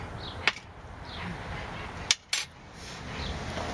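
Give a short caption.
Small birds chirping in short repeated calls over a steady outdoor background.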